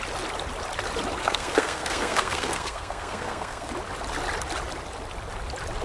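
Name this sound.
lake water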